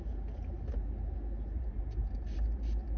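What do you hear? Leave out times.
Steady low road and engine rumble inside the cabin of a moving 2012 Toyota RAV4.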